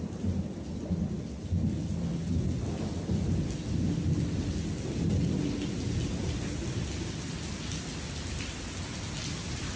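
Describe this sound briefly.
Heavy rain falling steadily on a swimming pool and its concrete deck during a thunderstorm.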